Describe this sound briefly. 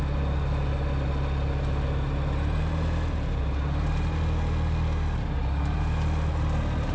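Light aircraft's piston engine and propeller running at a steady cruise drone.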